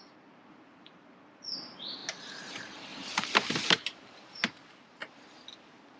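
A bird chirps a few times, then comes a quick run of sharp clicks and taps from the angler's rod and reel as he lifts the feeder rod and takes hold of the reel, with a couple of single clicks after.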